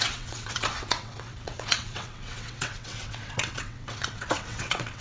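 Hands folding and pressing glued cardstock tabs into place, with soft scattered paper rustles and small taps. A steady low hum runs underneath.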